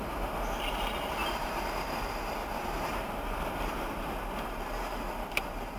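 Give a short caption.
Steady road and engine noise of a moving car, heard from the dashcam.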